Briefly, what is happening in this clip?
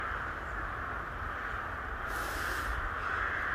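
A large flock of crows cawing continuously in a dense, overlapping chorus.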